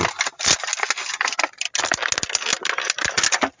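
Crinkling and crackling of a clear plastic package being handled: a dense, irregular run of sharp clicks.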